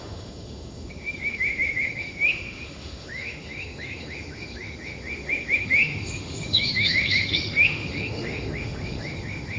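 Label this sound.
nature ambience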